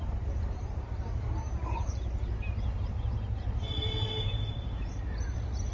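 Outdoor background noise: a steady low rumble with faint bird chirps scattered through it, and a brief higher tone about three and a half seconds in.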